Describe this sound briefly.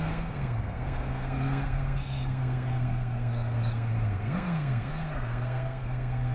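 Kawasaki Z800's inline-four engine, fitted with an aftermarket exhaust, running under way. Its pitch climbs slowly as the bike gathers speed.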